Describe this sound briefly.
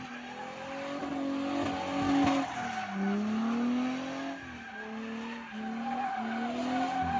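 A car drifting with its tyres spinning and screeching.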